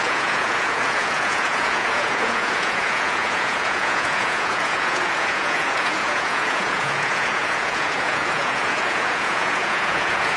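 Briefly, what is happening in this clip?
Audience applauding steadily, a continuous ovation for the performers.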